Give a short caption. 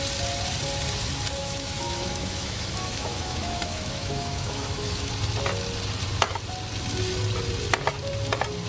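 Diced vegetables sizzling as they stir-fry in a hot oiled wok, with a steady hiss. A spatula scrapes and clicks against the wok now and then.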